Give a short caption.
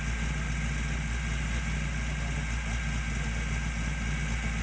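A rally Lada's four-cylinder engine idles steadily.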